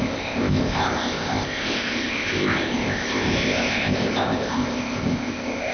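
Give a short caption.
Automatic folder gluer and stitcher for corrugated cartons running with a steady mechanical din, with a few faint knocks scattered through it.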